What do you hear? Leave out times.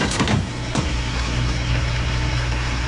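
Ground beef, porcini mushrooms, onion and corn sizzling in a frying pan.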